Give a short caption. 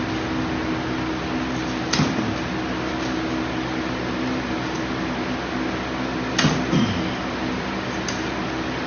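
Steady machine hum in a small room.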